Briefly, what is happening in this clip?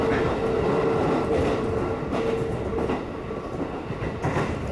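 Shin'etsu Line train running along the track, heard from inside the carriage: a steady rumble of wheels on rail.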